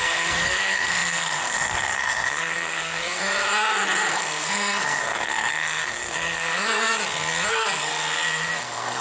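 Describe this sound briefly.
Small nitro engine of an HPI Bullet MT 3.0 RC monster truck, running and revving up and down several times as the truck drives.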